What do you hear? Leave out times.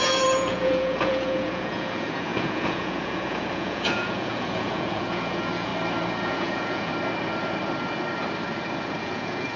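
Vintage train's carriages and wagons rolling slowly in reverse over a level crossing, wheels grinding on the rails.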